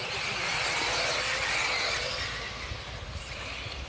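Electric RC off-road buggies racing on a dirt track: a high hiss of motors and tyres on loose dirt that grows louder as the cars pass close for about two seconds, then fades as they move away, over a low rumble.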